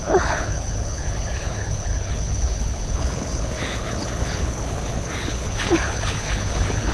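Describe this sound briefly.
Crickets droning steadily at a high pitch, with soft rustles of leaves and undergrowth and a couple of short chirps.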